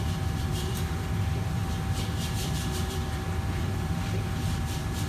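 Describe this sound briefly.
Steady low roar of a commercial wok range's gas burner and extraction hood.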